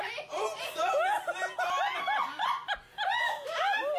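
People laughing hard and loudly in rapid, high-pitched bursts, with a short lull about three seconds in.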